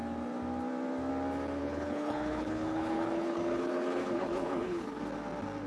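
Motorcycle engine accelerating under way, its pitch rising steadily for about four and a half seconds, then dropping at a gear change near the end and pulling again.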